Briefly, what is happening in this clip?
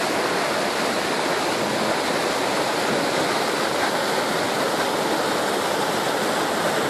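Ground-water spring in flood after heavy rain, gushing up through a stone fountain basin and rushing as white water along a channel and through a culvert: a loud, steady rush of water.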